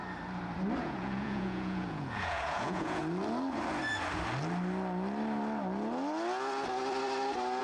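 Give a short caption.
Rally car engines at full throttle, the revs climbing and dropping again and again through gear changes and lifts.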